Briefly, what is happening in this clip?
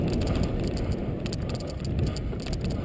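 Rumbling noise of riding a bike fast over a dirt trail: wind buffeting the camera microphone and tyres rolling on the ground, with many small rattles and knocks as the bike goes over bumps.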